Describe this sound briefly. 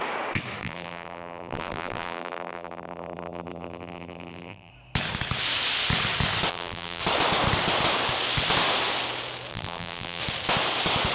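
A rack of Magnus 5-ball roman candles firing together.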